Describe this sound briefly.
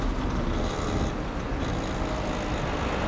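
Riding noise from a Talaria Sting R MX4 electric dirt bike on the road.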